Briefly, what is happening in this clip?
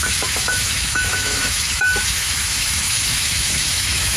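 Ground beef frying in a cast-iron skillet over a wood fire: a steady sizzling hiss.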